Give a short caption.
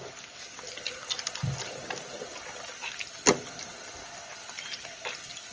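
Bathroom sink faucet running a thin steady stream into the basin drain while hands are soaped and rinsed under it.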